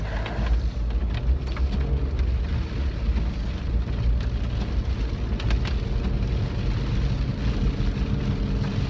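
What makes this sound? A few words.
car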